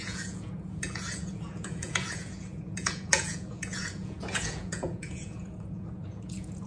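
Forks clinking and scraping on dinner plates in short, irregular strokes, with one sharper clink about three seconds in, over a steady low hum.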